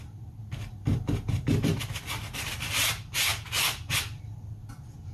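Natural-bristle dish brush scrubbing wet bleach solution into a denim jacket collar in a run of short back-and-forth strokes.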